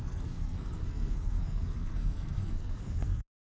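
Car engine and road noise heard from inside the moving car's cabin, a steady low rumble that cuts off suddenly about three seconds in.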